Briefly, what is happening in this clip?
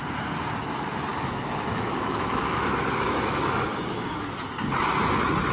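Heavy diesel truck engine running steadily.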